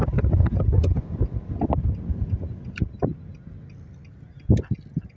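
Car on the move: low road rumble with wind buffeting the microphone, fading away over the first few seconds, then a couple of sharp clicks near the end.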